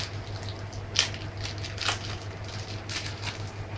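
Thin clear plastic bag crinkling and rustling in short bursts as a phone battery is slid out of it, the sharpest crackles about a second and two seconds in.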